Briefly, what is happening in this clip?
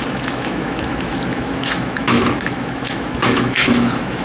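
Paper soap wrappers crinkling and tearing as bars of soap are unwrapped by hand, with now and then a sharp click of a bar knocking on a steel plate, over a steady low hum.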